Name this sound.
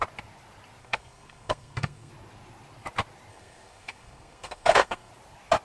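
clicks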